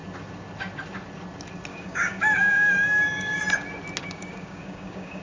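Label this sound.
rooster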